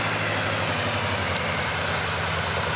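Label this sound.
motorcycle engine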